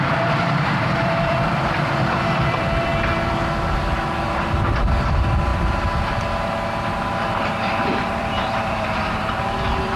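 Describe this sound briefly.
Train passing: locomotive and wagons rumbling, with wheels knocking on the rails.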